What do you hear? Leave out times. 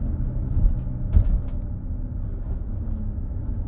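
Mercedes-Benz Sprinter City 45 minibus driving, with a steady low engine and road rumble. Scattered rattles and knocks come from the body over bumps.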